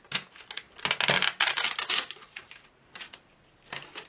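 A clear plastic wrapper crinkling and a plastic paint palette case clicking as a Derwent tinted charcoal paint pan set is handled. There is a sharp click, then about a second and a half of crackling, then a few light ticks.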